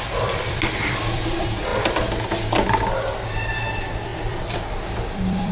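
A wire spider skimmer scooping French fries out of hot oil, its metal clicking lightly against the frying pan a few times, over a steady low hum.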